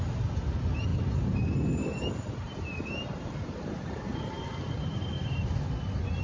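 Steady city street traffic rumble, with one vehicle passing louder about two seconds in. A few short, high chirps come through over it.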